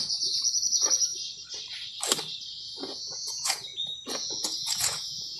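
A high, steady chirring of birds and insects that fades out about five seconds in, over short wet clicks and smacks of a man chewing food eaten by hand.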